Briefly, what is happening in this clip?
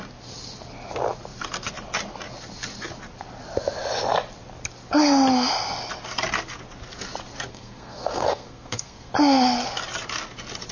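Plastic spoon scraping, clicking and squeaking against a thin plastic candy tray of jello, in scattered strokes.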